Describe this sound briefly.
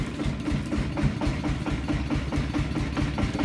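A heavy engine running steadily at idle, with a rapid, even pulse and no change in speed.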